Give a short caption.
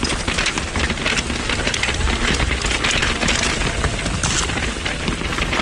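Vitus Sommet VR mountain bike descending a rocky trail, heard from the onboard camera: tyres clattering over stones and roots and the bike rattling in dense irregular clicks, over a steady rumble of wind on the microphone.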